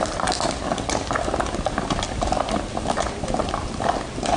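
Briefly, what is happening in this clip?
Footsteps of a group of Buddhist monks walking over stone paving and gravel: a dense, irregular patter of scuffs and small clicks.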